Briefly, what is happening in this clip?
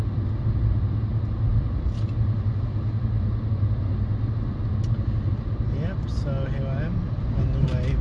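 Car engine and road noise heard from inside the cabin while driving.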